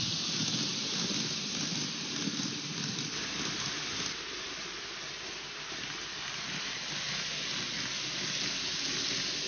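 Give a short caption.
N-gauge model train (TOMIX 733 series 3000 EMU) running on plastic-based track: a steady, hissy rattle of its small metal wheels on the rails.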